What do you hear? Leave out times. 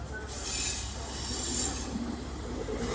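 Class 43 HST power car diesel engines running with a steady low rumble.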